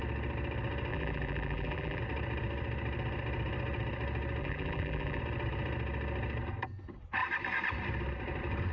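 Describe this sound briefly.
KTM Duke 390's single-cylinder engine running at a steady pitch while riding.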